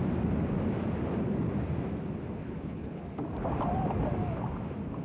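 Steady rushing of sea waves and wind, the sound of ships moving through choppy water, with a brief wavering pitched sound about three seconds in.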